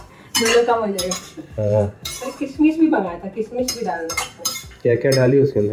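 A metal spoon stirring and scraping chopped cashews, almonds and walnuts as they roast in ghee in a stainless steel kadai, with repeated sharp clinks of metal on metal.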